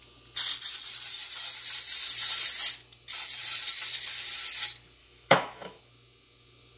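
Aerosol olive oil cooking spray sprayed into a nonstick skillet in two long hissing bursts, followed by one sharp knock about five and a half seconds in.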